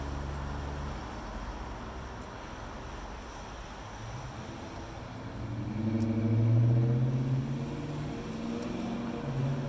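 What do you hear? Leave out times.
Street traffic: cars driving past steadily on the road.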